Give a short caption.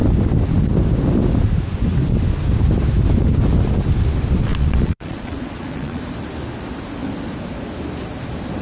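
Wind buffeting the microphone in uneven low gusts.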